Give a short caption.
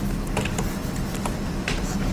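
A pen stylus scratching and tapping on a graphics tablet, with scattered light clicks over a steady low hum.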